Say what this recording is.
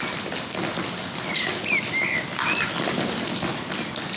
Soundscapes > Urban
INDUSTRIAL WATER DROP kengwai cct
Ambient recording from an abandoned plant in the Charleroi region (25/5/25). Recorded by two Earsight standard Immersive Soundscapes microphones and a Sound Devices Mixpre6
drop, ambient, wind, factory, abandoned, soundscape, water, field-recording